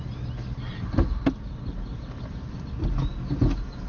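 Car engine idling, heard from inside the cabin as a steady low hum, with a few soft knocks and rustles about a second in and again near three seconds.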